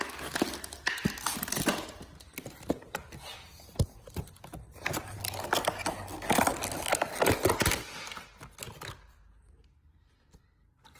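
Clear plastic clamshell packaging crinkling and clicking as it is handled to take the switch out. The sound comes in two bunches of sharp crackles, one at the start and one around six and a half to seven and a half seconds in, and fades almost to nothing near the end.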